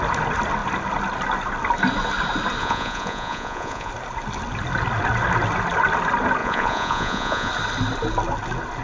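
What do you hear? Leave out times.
Scuba diver's regulator breathing underwater.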